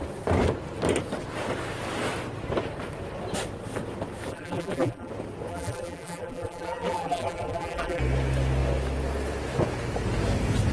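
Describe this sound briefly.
Large cardboard boxes being shoved and slid into a pickup truck's ribbed bed: cardboard scraping on the bed with scattered sharp knocks and thuds as the boxes bump in.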